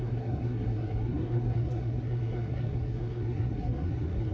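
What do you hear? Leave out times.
Boeing 787-9 cabin noise heard from a window seat during the climb after takeoff.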